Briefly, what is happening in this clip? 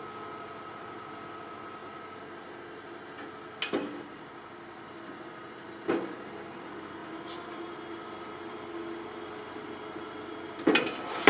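A piling rig's engine runs with a steady hum, with two single sharp knocks.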